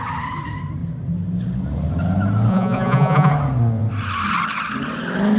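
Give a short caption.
A car doing donuts.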